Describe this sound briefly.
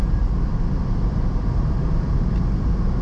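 Car driving along a road: a steady low rumble of road and wind noise.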